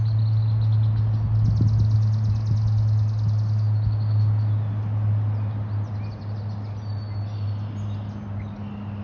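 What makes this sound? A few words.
birds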